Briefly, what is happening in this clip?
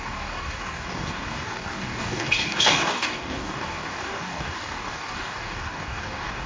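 Peterbilt automated side-loading garbage truck running while its hydraulic arm grabs, lifts and empties a recycling cart into the hopper. A string of sharp knocks and clatters is heard as the cart is gripped, shaken out and set back down.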